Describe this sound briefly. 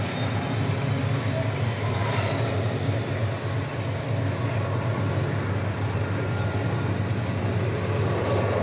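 Diesel-electric locomotives of an empty freight train with distributed power working at full throttle up a steep grade.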